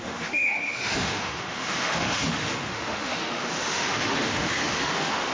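Ice hockey rink during play: a steady noisy din of skating and arena bustle, with a short, high, steady tone about half a second in.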